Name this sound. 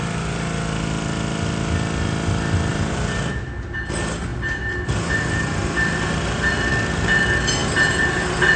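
passenger train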